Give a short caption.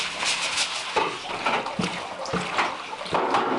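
Kimchi preparation by hand: wet napa cabbage handled with salt in a plastic tub, chives cut with scissors, and cabbage mixed with red pepper seasoning, making a run of wet rustling and squelching with many sharp clicks.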